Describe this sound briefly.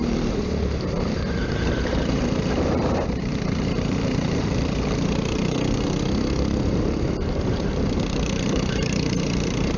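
Racing kart engine at high revs heard from onboard, with its pitch dropping and climbing again a few times as the throttle is lifted for corners and reapplied.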